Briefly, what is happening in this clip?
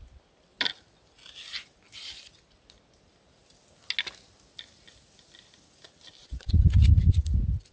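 Small knife cutting a long green pepper.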